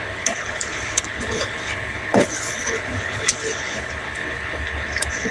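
Metal spoon stirring thick champorado (chocolate glutinous-rice porridge) in a stainless steel pot, knocking against the pot: four sharp clinks, the loudest about two seconds in, over a faint steady hiss.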